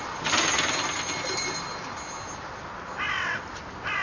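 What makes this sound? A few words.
door bell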